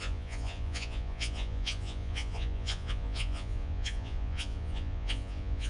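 Close chewing of hard, crispy dried vegetable and fruit chips: many short, irregular crunches, over a steady low hum.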